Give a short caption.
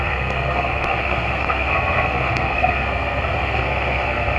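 Tractor engine running steadily as it pulls a working manure spreader that is throwing cattle manure out behind, an even drone with no change in speed.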